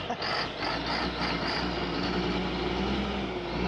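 Heavy diesel engine of a loaded log truck working hard uphill, pulsing about three times a second at first, then settling into a steady low drone that sags slightly in pitch near the end.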